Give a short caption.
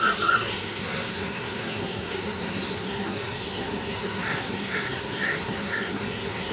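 Steady drone of diesel trains idling.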